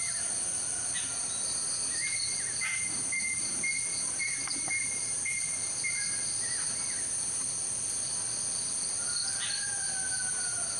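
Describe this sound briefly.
Outdoor ambience: a steady, high-pitched drone of insects throughout, with scattered bird calls and whistles over it.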